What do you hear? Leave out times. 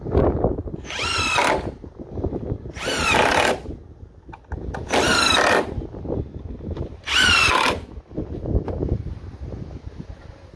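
DeWalt cordless driver driving screws into pressure-treated wood.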